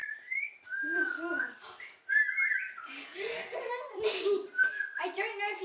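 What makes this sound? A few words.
whistling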